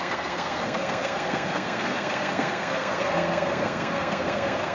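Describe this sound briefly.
Kubota DC-105X combine harvester's diesel engine and threshing machinery running steadily under load while it harvests rice.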